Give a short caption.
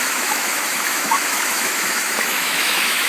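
Shallow creek water rushing steadily over small rocky cascades.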